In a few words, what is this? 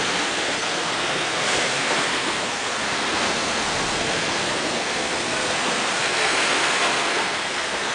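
rushing noise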